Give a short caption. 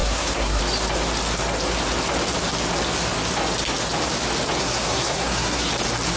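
Steady rain falling on clay-tile roofs and palm trees, a continuous hiss with many single drops ticking close by.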